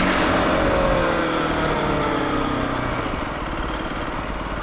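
Aprilia RS 125's single-cylinder four-stroke engine under way, its pitch falling steadily over the first few seconds as the bike slows, with wind noise on the helmet-mounted microphone underneath.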